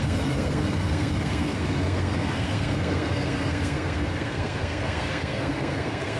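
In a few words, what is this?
freight train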